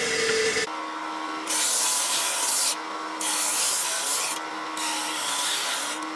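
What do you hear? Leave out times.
Benchtop belt-and-disc sander running steadily, with repeated bursts of sanding hiss as wood is pressed against the abrasive.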